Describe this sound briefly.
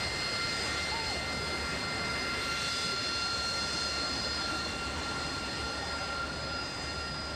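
Harrier's Rolls-Royce Pegasus turbofan running steadily.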